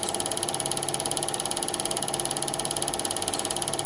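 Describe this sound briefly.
8mm film projector running.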